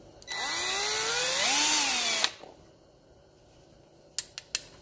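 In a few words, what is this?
cordless drill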